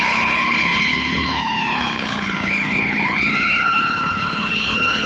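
Several police motorcycle sirens wail at once, their pitches rising and falling and crossing each other. A trilling whistle sounds again every couple of seconds over them.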